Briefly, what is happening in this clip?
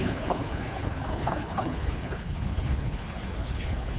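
Passenger train carriages rolling past at close range, wheels clattering on the rails.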